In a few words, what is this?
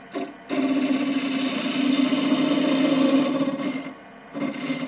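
wood lathe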